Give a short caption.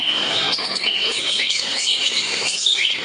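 Small caged parrots calling.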